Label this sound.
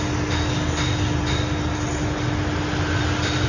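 background noise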